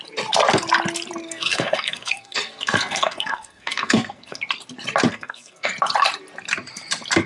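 Wooden spoon stirring chunks of beef, potatoes and carrots in broth in a stainless steel Instant Pot inner pot: the broth sloshes and splashes, with irregular knocks and scrapes of the spoon and chunks against the pot.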